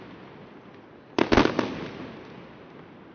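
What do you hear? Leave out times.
Aerial firework shells bursting in a close string of sharp bangs with crackle.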